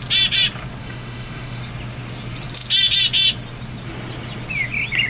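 Black-capped chickadee giving its chick-a-dee call twice, played back from a recording. Each call is a few thin, high notes falling in pitch, then a run of buzzy 'dee' notes.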